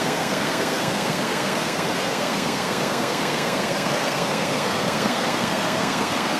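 A river rushing over rocks: a steady, even rush of water.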